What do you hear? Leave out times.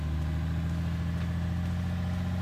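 Nissan Patrol's diesel engine running at low revs while stuck in mud, its pitch drifting slowly up and down.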